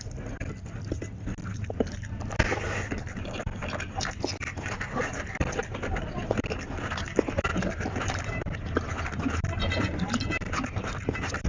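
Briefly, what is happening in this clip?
Close-miked eating of a curried fish head by hand: wet chewing, lip smacking and small crunches.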